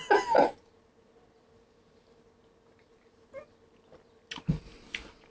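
A man's brief laugh, then near quiet while the beer is sipped, broken by a soft knock and a few faint clicks about three-quarters of the way through as glasses are handled and set on the table.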